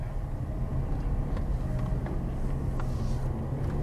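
Steady low hum and rumble of a car's engine and tyres heard inside the cabin while driving.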